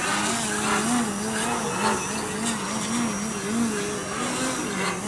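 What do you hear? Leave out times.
Electric motor and propeller of radio-controlled 3D aerobatic planes buzzing, the pitch rising and falling again and again as the throttle is worked to hold the red-and-white plane in a nose-up hover.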